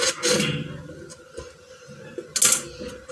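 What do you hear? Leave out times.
Kitchen knife slicing eggplant into rounds in the hand.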